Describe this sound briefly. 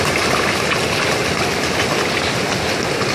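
Steady rain falling on a wet street: an even hiss with a few faint, scattered ticks.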